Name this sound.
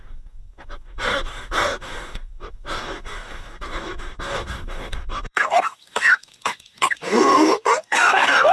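voice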